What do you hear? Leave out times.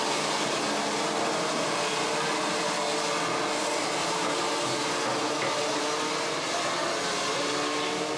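A pack of Junior Max racing karts running together, their 125 cc two-stroke engines making a loud, steady buzz of several overlapping pitches that slowly rise as the karts accelerate.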